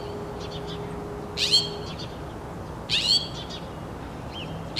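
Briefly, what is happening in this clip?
Northern mockingbird singing: short bright phrases, each repeated several times before switching.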